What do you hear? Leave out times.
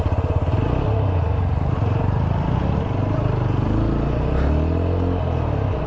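Motorcycle engine running at low revs while riding a rough dirt track, its pitch shifting up and down, over a steady haze of riding noise.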